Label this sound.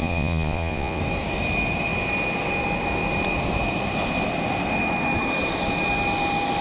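jet airliner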